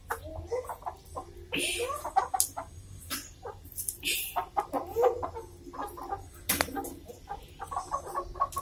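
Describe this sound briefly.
Domestic chickens clucking in short, repeated calls, with scattered sharp clicks among them.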